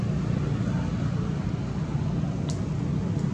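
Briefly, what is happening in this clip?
Steady outdoor background noise, a low rumble with hiss, with a few faint clicks scattered through it.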